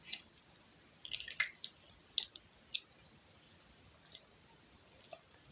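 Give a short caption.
Sparse light clicks and taps of small hard objects being handled.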